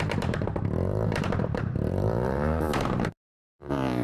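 Yamaha R15S motorcycle's single-cylinder engine revved up and down through a modified exhaust, with several sharp pops from the fire-shot exhaust flame kit firing. It cuts off abruptly about three seconds in and starts again half a second later.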